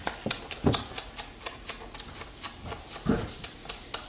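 A rapid, irregular run of sharp clicks, several a second, with a soft thump about a second in and another a little past three seconds.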